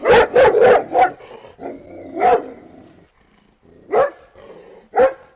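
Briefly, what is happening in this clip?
Doberman barking over and over in bouts of several barks, with short pauses between bouts.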